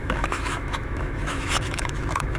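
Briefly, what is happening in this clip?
Steady road and engine noise inside a moving car, picked up by a dashcam's microphone.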